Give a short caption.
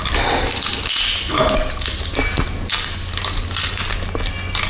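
Brown eggshells being cracked and peeled by hand: a dense run of small cracks, clicks and crackles as the shell breaks and is pulled away.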